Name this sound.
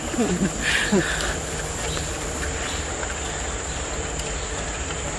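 insects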